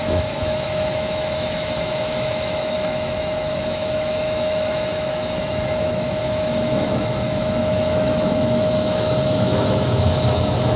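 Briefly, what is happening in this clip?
Embraer E175 regional jet's twin turbofans at takeoff power, heard through window glass: a steady engine whine over a low rumble.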